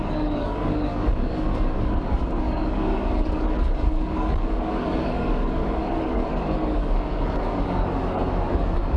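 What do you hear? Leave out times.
Front loader's diesel engine running steadily, heard from inside the cab, its pitch wavering slightly as the machine drives over the mud.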